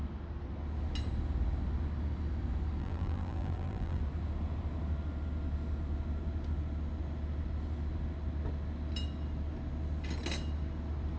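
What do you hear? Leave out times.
Heavy diesel of a parked semi-truck idling with a steady low hum, with a few sharp clanks from unloading at the trailer's rear.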